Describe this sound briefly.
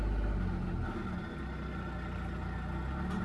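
A motor vehicle's engine running, its pitch shifting up and down several times as it speeds up and slows.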